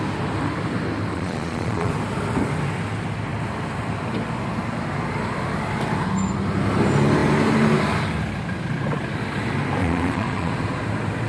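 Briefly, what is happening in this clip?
Street traffic at a city intersection.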